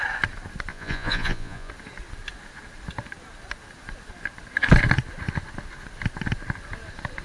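Mountain bike rolling slowly over a paved street, its parts giving scattered light clicks and rattles, with one loud sharp knock a little past halfway as the bike jolts over a bump.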